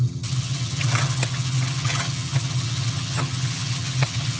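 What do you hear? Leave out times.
Fried rice sizzling in a frying pan over a steady low hum.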